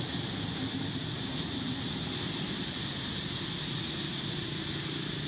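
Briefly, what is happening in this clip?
A steady low engine-like hum, as of a motor vehicle running nearby.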